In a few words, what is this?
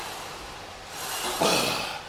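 breathing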